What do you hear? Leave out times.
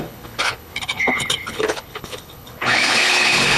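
A hole saw in a drill press cuts through cedar.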